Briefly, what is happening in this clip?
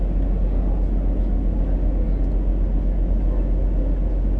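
Ferry's diesel engine droning steadily, heard from on deck, with a low, even throb.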